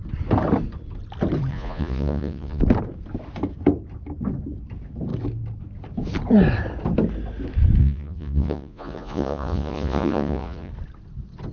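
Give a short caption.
Hooked northern pike thrashing and splashing at the surface beside a small boat, with repeated sharp knocks and bumps in the boat during the fight. The rushing splashes come in surges.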